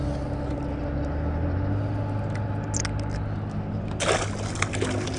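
Electric trolling motor humming steadily, its pitch rising a little about one and a half seconds in, with small clicks from handling the rod and reel and a brief rustling burst near the end.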